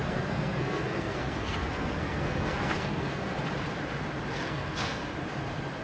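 Boeing 737-800's twin CFM56-7B turbofans at takeoff thrust as the jet lifts off and climbs away: a steady, loud jet roar heard from a distance, slowly fading.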